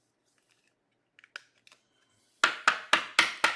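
A few faint clicks, then five quick, sharp knocks on a hard surface, about four a second, near the end.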